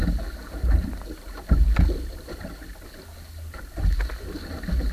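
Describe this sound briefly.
Water rushing and splashing along the hull and outrigger float of a wa'apa outrigger canoe under sail.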